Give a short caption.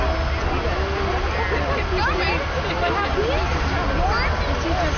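Crowd of spectators chattering while a Canadian Pacific Holiday Train diesel locomotive pulls in.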